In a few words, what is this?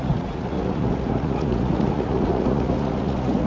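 thunder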